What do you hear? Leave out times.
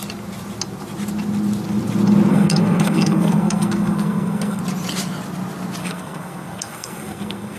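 Scattered light metallic clicks and ticks as a cam gear holder tool is fitted and its knobs are run up by hand onto the diesel engine's cam gears.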